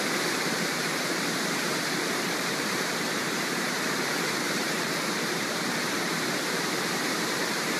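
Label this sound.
ship wake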